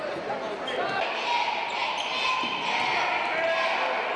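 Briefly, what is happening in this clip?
Crowd in a school gymnasium during a basketball game.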